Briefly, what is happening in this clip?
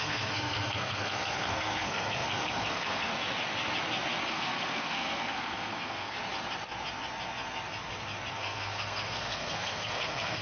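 1958 American Flyer S-gauge toy steam locomotive and its train running on the track close by: a steady electric motor hum with a fast, even clatter of wheels on the rails.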